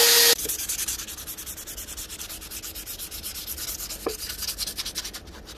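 A motor-driven buffing wheel runs loud with a steady hum for about half a second, then cuts off abruptly. Quick, regular back-and-forth hand-sanding strokes follow, several a second, scratchy and much quieter, and stop just before the end.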